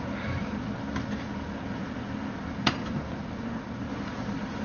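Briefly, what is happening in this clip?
A spatula stirring and tossing rice noodles in a nonstick frying pan.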